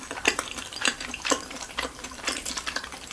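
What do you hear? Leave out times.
Close-miked eating: wet chewing and mouth clicks on jjajangmyeon noodles in black bean sauce.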